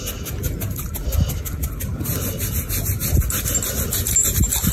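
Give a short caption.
A hand rubbing and scratching a pit bull's short-haired chest and belly, a soft run of quick scratchy strokes.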